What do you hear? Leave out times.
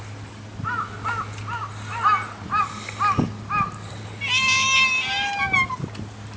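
Animal calls.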